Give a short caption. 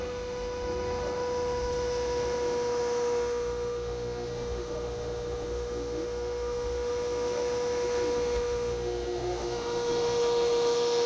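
Homemade model airboat's propeller and motor running with a steady, even-pitched whine.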